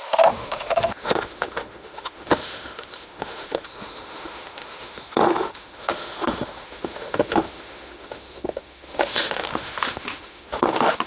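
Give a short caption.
Plastic retaining clips on a car's intake hose being prised off with a screwdriver.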